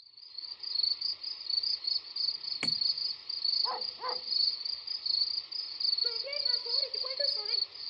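Crickets chirping steadily in a high, pulsing trill that fades in at the start. There is a sharp knock about three seconds in and two short calls about a second later.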